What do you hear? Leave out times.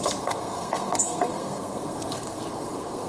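Blue tit pecking at the wooden entrance hole of a nest box.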